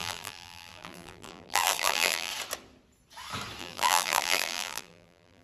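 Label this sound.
rebar tying tool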